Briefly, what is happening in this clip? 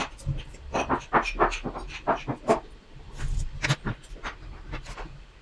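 Small metal construction-kit parts clinking and rattling as they are handled and fastened together by hand.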